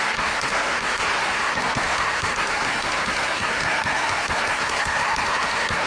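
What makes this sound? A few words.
audience applause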